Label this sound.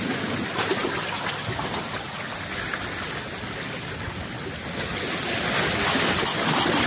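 waves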